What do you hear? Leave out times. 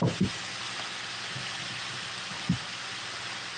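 Wooden spoons knocking against a frying pan as shredded red cabbage is tossed and stirred: scattered knocks.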